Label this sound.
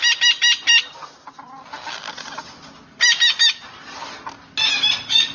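parrot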